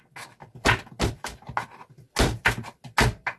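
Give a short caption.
Kitchen tap running into a stainless steel sink while a metal bowl is rinsed.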